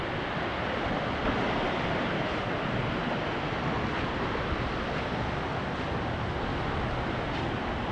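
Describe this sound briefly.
A steady rushing noise.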